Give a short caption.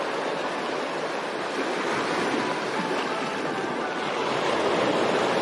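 Steady rushing water, an even noise with no separate sounds in it.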